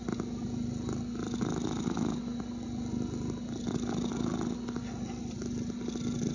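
Domestic cat purring steadily right at the microphone while being scratched behind the ear, the purr swelling and easing with each breath in and out.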